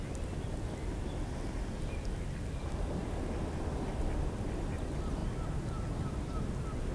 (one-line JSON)
{"title": "Hovedgade, Nexø, Denmark - Flying oystercatcher", "date": "2017-05-14 11:46:00", "description": "Flying oystercatcher, passing in front of recorders. Low mud sound. Some wind noise on the mics.\nPassage d’huîtrier pie. Faible bruit de vase. On peut entendre le vent sur les microphones.", "latitude": "55.03", "longitude": "15.12", "altitude": "1", "timezone": "Europe/Copenhagen"}